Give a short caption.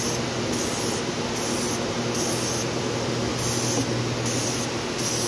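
Aerosol can of red dye penetrant hissing in many short spray bursts over engine valve seats. This is the penetrant being applied in a dye-penetrant crack check.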